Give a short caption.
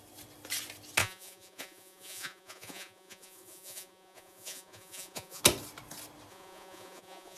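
Hands working soft cookie dough on a granite countertop: irregular soft pats, slaps and squishes.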